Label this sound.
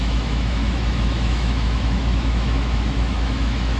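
ship engine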